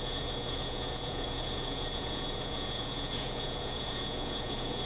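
Small metal lathe starting up suddenly and running, its chuck spinning a tap that cuts serrations into a bolt to make a hobbed extruder bolt: a steady rasping grind with a steady high whine over a low hum.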